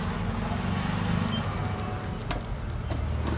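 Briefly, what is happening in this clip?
A steady low hum of a running motor, with a few faint clicks.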